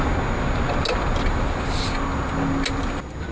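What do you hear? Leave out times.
Car driving in traffic, heard from a dash cam, with steady road and engine noise.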